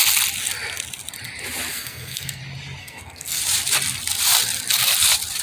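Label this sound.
footsteps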